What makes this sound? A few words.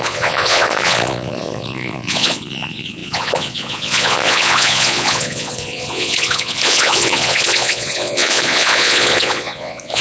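water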